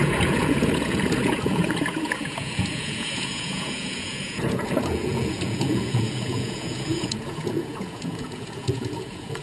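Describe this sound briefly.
Scuba diver breathing through a regulator underwater.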